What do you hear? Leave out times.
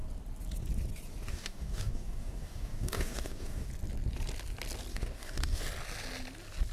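Soil scooped with a plastic hand scoop and poured into a black plastic nursery bag, with gritty scraping and the bag's plastic crinkling, in irregular bursts over a steady low rumble.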